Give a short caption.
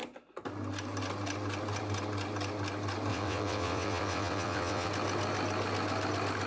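Domestic electric sewing machine stitching at a steady speed, its needle chattering fast over the motor hum.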